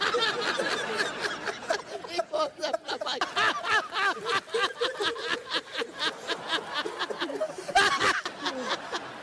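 A man laughing heartily in a long run of short bursts, with a louder burst about seven and a half seconds in.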